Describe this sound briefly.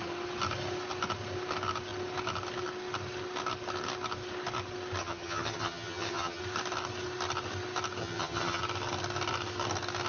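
Electric hand mixer switching on and running at a steady speed, its beaters whirring through thick cake batter in a stainless steel bowl with many small clicks as they knock against the bowl.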